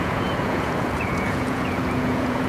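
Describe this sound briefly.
Steady outdoor rushing ambience on a seafront, with a few short, wavering whistled bird calls over it.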